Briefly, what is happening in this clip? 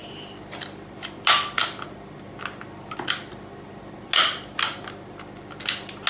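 Handheld gas torch's igniter clicking about a dozen times, with a couple of short puffs of gas hiss, as it fails to catch.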